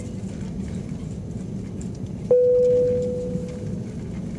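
Airliner cabin noise while taxiing: a steady low rumble. Over it, a single clear ringing tone starts sharply about two and a half seconds in and fades out over about a second and a half.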